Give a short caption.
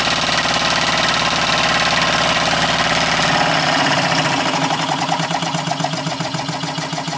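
A small 90° V-configuration Stirling hot-air engine (GT03, glass cylinders, Plexiglas flywheel, plastic crank and connecting rod) is started by a hand turn of the flywheel.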